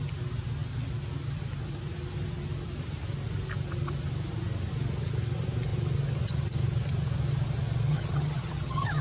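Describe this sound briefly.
A steady low rumble.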